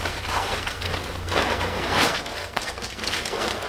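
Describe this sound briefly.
Unpacking noise: foam packing, cardboard and plastic-bagged parts rubbing and rustling as they are pulled out, with irregular light knocks as metal parts are handled and set on the bench. A low steady hum runs underneath.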